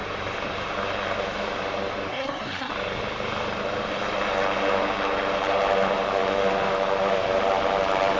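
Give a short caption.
Rescue helicopter's engines and rotor running on the ground.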